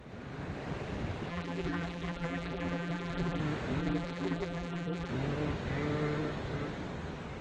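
A steady rushing noise that fades in at the start, with a string of short animal calls over it, each bending up and down in pitch, from about one and a half to six and a half seconds in.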